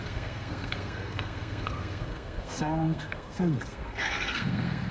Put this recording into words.
klangrätsel eines motorradgeschäfts - und sound erkannt ? soundmap nrw: topographic field recordings, social ambiences